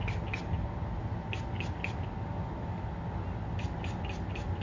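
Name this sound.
spray bottle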